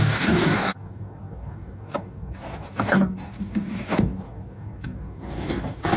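DeWalt cordless drill boring a hole in wood, running loudly for just over a second and then stopping suddenly. Afterwards come several light knocks and rubs of wood as a queen marking cage is fitted into the hole.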